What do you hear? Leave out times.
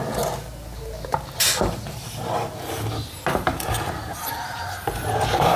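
Handling noise from a portable speaker's opened plastic housing and amplifier circuit board being shifted by hand: scattered clicks and knocks with stretches of plastic rubbing.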